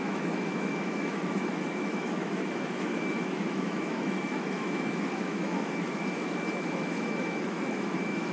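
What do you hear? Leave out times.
Airliner cabin noise on final approach with the landing gear down.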